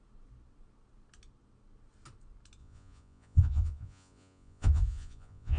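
Scattered clicks from a computer mouse and keyboard, then three dull low thumps about three and a half, five and five and a half seconds in, the first the loudest.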